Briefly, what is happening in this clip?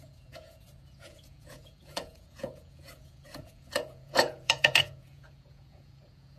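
A screwdriver scraping and clicking against a red plastic plug as it is pried out of the oil-fill hole of a new pressure-washer pump.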